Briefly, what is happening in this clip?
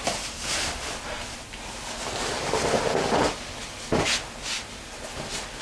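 Clothes rustling and shuffling as a person changes clothes, with a couple of sharp knocks.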